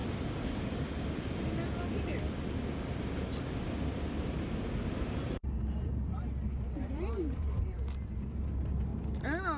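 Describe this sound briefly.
Road and wind noise inside a moving car's cabin.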